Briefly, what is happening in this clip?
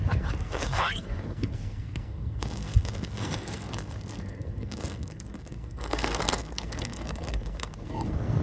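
Crinkling of a thin plastic bag of green peppers being handled, coming in short bursts over a steady low hum.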